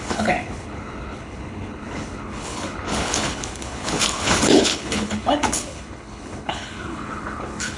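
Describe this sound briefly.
Cardboard box being handled and opened: repeated rustling, scraping and tapping of cardboard and packaging.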